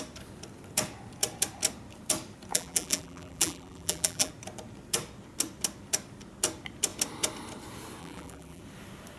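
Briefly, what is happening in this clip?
LEGO Technic 90° stepper mechanism clicking as its input axle is turned by hand: sharp plastic clicks in quick irregular runs.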